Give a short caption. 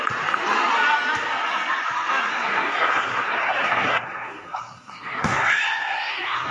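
Players and spectators shouting and cheering over one another, with sharp hits and thuds of a volleyball on a concrete court, echoing under a large roof.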